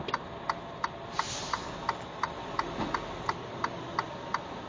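Steady, fast ticking of a truck cab's flasher, about three clicks a second, over the low run of the truck's engine, with a short hiss about one and a half seconds in.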